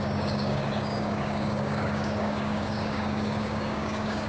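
Steady low motor hum over a wash of outdoor background noise.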